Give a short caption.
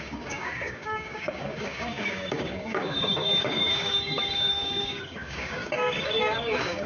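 Busy market-stall sound.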